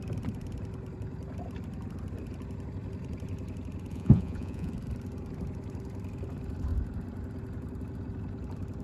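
Small outboard kicker motor running steadily at idle, a low drone with a held tone. A single sharp knock about halfway through and a softer thump a little later.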